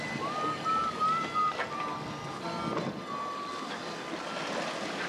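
Wind buffeting the microphone over choppy open sea, with water splashing and a few sharper splashes or knocks. Several brief, thin whistling tones waver in and out over it.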